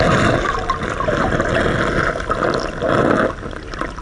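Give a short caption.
River water gurgling and rushing around a camera held underwater in a stream.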